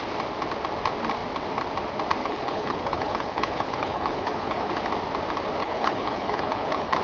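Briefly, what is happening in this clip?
Water leaking through a roof indoors: many irregular small drips and taps over a steady hiss.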